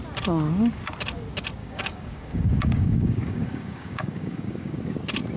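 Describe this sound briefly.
Camera shutter clicks, about a dozen, fired irregularly.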